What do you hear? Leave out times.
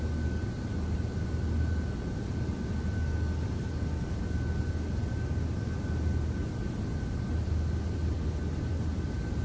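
Steady low rumbling drone, gently swelling and easing, with a thin steady high tone held above it.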